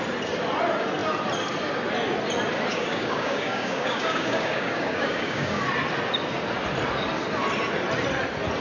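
Basketballs bouncing on a gym court over steady crowd chatter in the stands.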